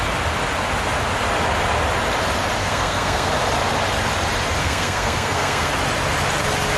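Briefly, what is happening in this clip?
Steady roar of road traffic with a low rumble, heard beneath a concrete overpass.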